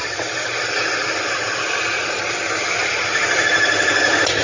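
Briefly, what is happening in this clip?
Hammer blows on steel plate in a fabrication shop.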